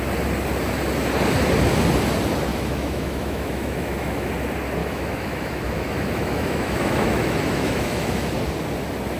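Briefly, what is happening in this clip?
Mediterranean Sea surf breaking and washing onto a beach.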